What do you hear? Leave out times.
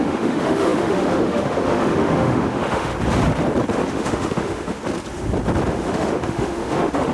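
Wind rushing across the open deck of a moving car ferry and buffeting the microphone, over the hiss of water churned along the hull.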